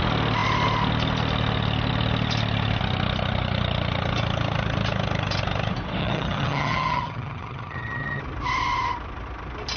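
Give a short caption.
Tractor engine running steadily.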